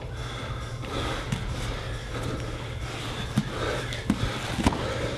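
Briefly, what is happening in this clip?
Thuds and slaps of grapplers' bodies and hands striking the training mats during a no-gi jiu-jitsu roll.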